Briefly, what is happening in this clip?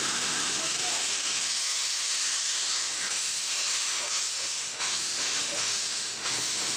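Miniature steam locomotive under way, heard close up from the train: a steady hiss of steam with many short ticks and beats running through it.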